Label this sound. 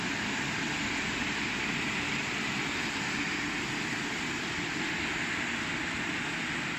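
car wash blower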